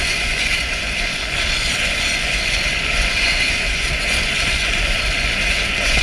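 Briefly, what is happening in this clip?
Dog sled moving along a snow trail: a steady hiss of the runners over snow, with a low rumble of wind on the microphone that swells and fades.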